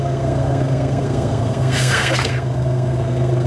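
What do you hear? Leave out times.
A vehicle engine revving unevenly.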